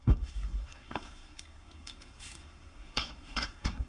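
Sharp metallic knocks and clinks of steel hand tools on a steel brake backing plate: about five in all, one near the start, one about a second in and three in quick succession near the end.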